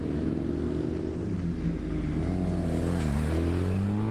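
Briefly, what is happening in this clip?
Superbike engines, among them a Ducati V4 with a full Termignoni exhaust and a Kawasaki ZX-10R, running and pulling away.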